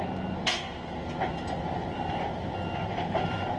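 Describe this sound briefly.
Construction-site machinery running with a steady rumble and frequent clicks and rattles.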